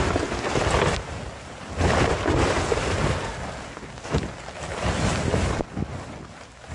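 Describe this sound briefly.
Nylon tent rainfly rustling and flapping in irregular bursts as it is handled and thrown over a dome tent's poles.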